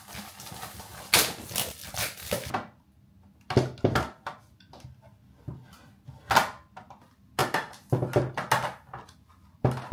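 Irregular knocks, clicks and clatters of small objects being picked up, moved and set down on a hard surface while belongings are arranged, in a small room.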